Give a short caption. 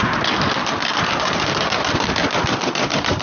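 A domestic pigeon's wings clapping and beating in a fast clatter as it is tossed and flies off.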